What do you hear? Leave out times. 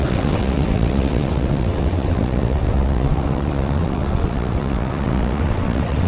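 Road traffic noise.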